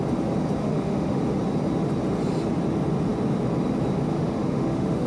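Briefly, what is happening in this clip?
Business jet's turbofan engines running at low power as it taxis slowly on the runway: a steady, unchanging jet hum.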